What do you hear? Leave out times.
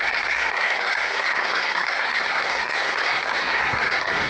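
Crowd of players and spectators applauding steadily, many hands clapping at once in a continuous patter.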